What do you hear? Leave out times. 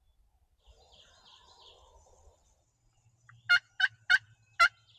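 Eastern wild turkeys calling.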